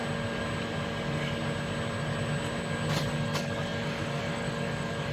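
Steady hum and fan-like noise of powered-up workshop machinery, with a few steady tones, and two faint clicks a little past two and a half seconds in.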